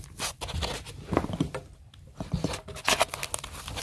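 Handling noise as hands work a small metal amplifier out of a die-cut foam case insert: foam rubbing and scraping, with scattered small knocks and rustles.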